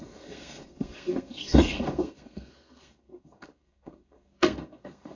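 Cardboard drone box being handled and worked open by hand: scratching and rubbing on the cardboard, with a few knocks, the loudest about two seconds in and another near the end.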